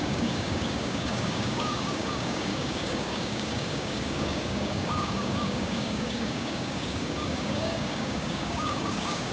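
Outdoor ambience: a steady background hiss with a faint, regular run of short high chirps and, now and then, a brief wavering call. A few light clicks come near the end.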